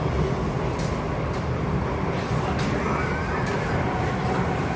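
Steady running noise heard from inside an SMRT C751B train car under way: a low rumble of wheels on rail and running gear, with a few faint clicks.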